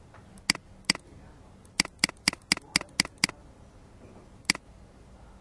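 Computer mouse clicking: two single clicks, then a quick run of seven at about four a second, then two more single clicks.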